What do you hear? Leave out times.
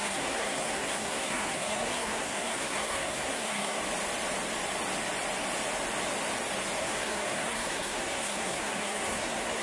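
Rain falling steadily at night, an even, unbroken hiss with no separate drops standing out.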